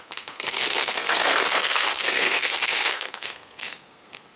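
Clear plastic Lego parts bags full of pieces being handled, crinkling loudly for about two and a half seconds, then a couple of brief crackles near the end.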